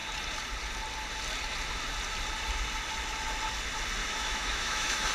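Whitewater river rapids rushing, a steady hiss that grows louder toward the end as the rough water gets closer.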